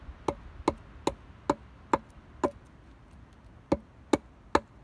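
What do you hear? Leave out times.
Wood being chopped.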